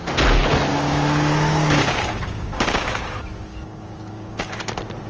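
BMW X5 SUV accelerating hard with its engine running high under a loud burst of gunfire. A second burst follows, and then a few sharp cracks of shots near the end.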